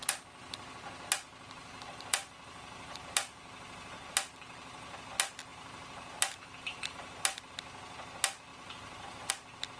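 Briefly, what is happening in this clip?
Gas-fired Jensen #35 model steam engine running steadily, driving belt-driven toy workshop machines through line shafts. Steady mechanical running noise.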